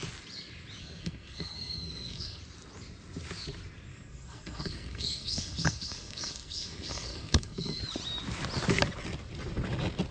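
Wild songbird singing: a whistled phrase, then a quick run of about eight repeated rising-and-falling notes, and one more note. Under it come hikers' footsteps on a trail, growing louder near the end.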